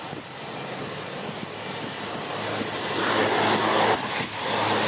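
Cessna 208B Grand Caravan's single Pratt & Whitney PT6A turboprop at climb power just after takeoff. It grows louder as the plane comes overhead, and a steady low propeller hum comes in about halfway through.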